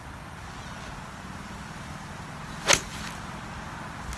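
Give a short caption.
A golf iron striking a ball off a hitting mat.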